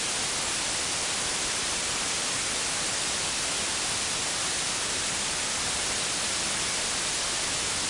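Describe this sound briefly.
Loud, steady static hiss like white noise, strongest in the high range, unchanging throughout, with nothing else audible: a noise-filled soundtrack in place of programme audio.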